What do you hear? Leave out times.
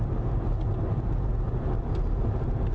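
Steady engine and tyre rumble of a car driving, heard from inside the cabin.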